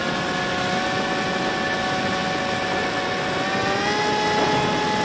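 Electric motor and propeller of a Bixler 3 RC plane whining steadily in flight, heard from on board over rushing air. The pitch steps up slightly about four seconds in.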